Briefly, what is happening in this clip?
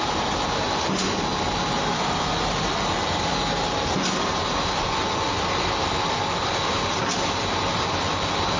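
Candy-bar forming line machinery running steadily.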